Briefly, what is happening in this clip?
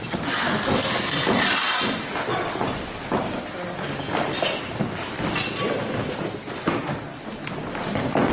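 Longsword sparring: feet shuffling and stepping on a wooden floor, with scattered knocks.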